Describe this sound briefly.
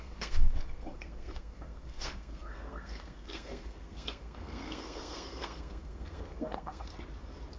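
Close-up biting and chewing of a chicken wrap.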